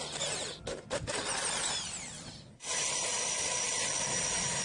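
Electric drill boring a small hole into a metal surf-fishing sinker held in a vise. The sound fades with a falling whine to a near stop a little before the middle, then the drill starts again and runs steadily.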